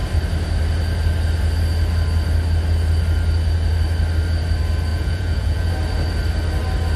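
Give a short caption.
Freight train of coal hopper cars rolling past: a steady deep rumble of wheels on rail, with a faint on-and-off high tone.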